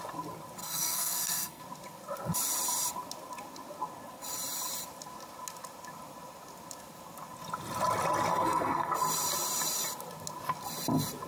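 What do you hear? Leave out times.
A scuba diver breathing through a regulator underwater.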